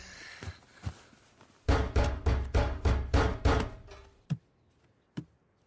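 Heavy fist pounding on a door, about four blows a second in a run of roughly eight, after a couple of single thumps. Near the end come two sharp single clicks.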